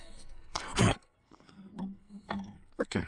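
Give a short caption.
Hand carving tool paring a green wooden stick in a series of short, irregular cuts, with low thumps from the stick and hands being handled.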